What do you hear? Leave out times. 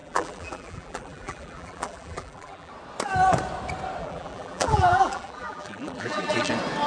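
Badminton rally on an indoor court: sharp cracks of rackets striking the shuttlecock and squeaks of shoes on the court.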